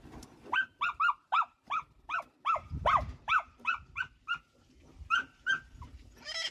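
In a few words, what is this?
animal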